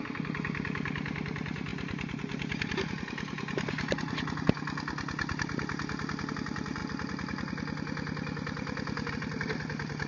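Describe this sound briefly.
Kubota RT140 Plus walking tractor's single-cylinder diesel engine running steadily as it pulls the cage-wheeled tractor through mud, its firing rapid and even.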